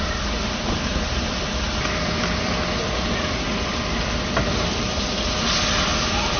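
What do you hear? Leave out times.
Sliced onions sizzling in oil in a non-stick frying pan as they soften, stirred with a wooden spatula.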